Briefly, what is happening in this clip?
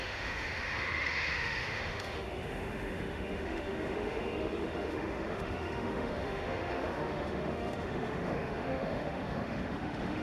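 Hawker Hunter T7's Rolls-Royce Avon turbojet running on the runway with a high whine.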